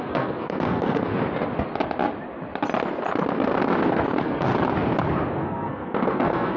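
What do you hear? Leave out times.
Aerial fireworks display: shells bursting in a dense, rapid run of bangs and pops.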